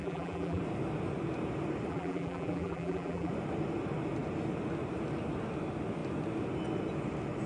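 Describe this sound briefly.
Steady cabin noise of a Boeing 747-400 on final approach, heard from a window seat over the wing: an even rush of engine and airflow noise with the flaps fully extended.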